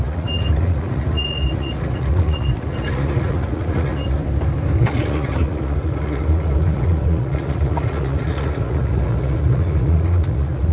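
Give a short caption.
Boat engine running steadily underway, a low drone with wind and water rushing past.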